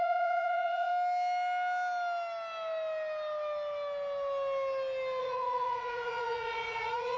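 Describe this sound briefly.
Federal Signal 2001-SRN rotating outdoor warning siren sounding its attack signal: a loud wailing tone that rises quickly, holds briefly.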